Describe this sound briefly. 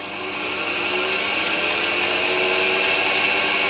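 Chinese mini lathe's variable-speed motor and headstock gears running in low gear through a belt speed reduction.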